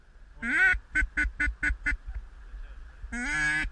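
Ducks quacking: one call, then a quick run of five short quacks at about four a second, then a longer drawn-out quack near the end.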